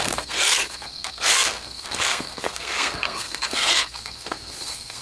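Short rasping strokes of a lasso rope being pulled through the hands, three of them louder than the rest, over a steady high thin whine.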